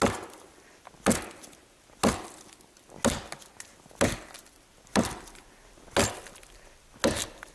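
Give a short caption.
Forged Toporsib "Burunduk" axe chopping into a felled tree trunk, bucking it into a log.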